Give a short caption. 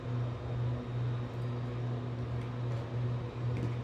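A steady low hum of a small electric motor, pulsing slightly, with a faint high whine above it. A few faint clicks of a spoon in a plastic bowl come through now and then.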